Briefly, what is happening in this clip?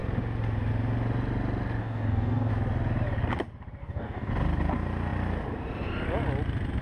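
Off-road engines running at low revs: a Honda CRF230F dirt bike's single-cylinder four-stroke and a Yamaha Grizzly quad bike, the pitch rising and falling as they work along a trail.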